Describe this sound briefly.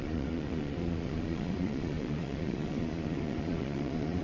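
Interior of a Scania CityWide city bus on the move: the engine thrash and loud air conditioning make a steady heavy rumble.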